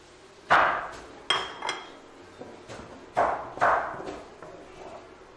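Wooden spatula knocking and scraping against a stainless steel wok while stir-frying greens: about five sharp clanks, a few with a short metallic ring.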